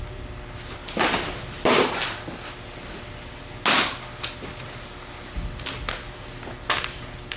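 A pitched baseball pops sharply into a leather catcher's mitt about one and a half seconds in. About two seconds later the returned ball smacks into the pitcher's glove, and there are lighter knocks and foot scuffs in between. Each pop rings briefly off the metal walls.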